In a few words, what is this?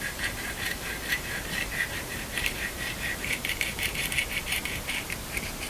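glue bottle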